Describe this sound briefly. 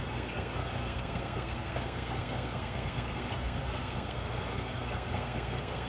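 Sewage vacuum tanker truck's engine running steadily at a constant speed, a low even hum.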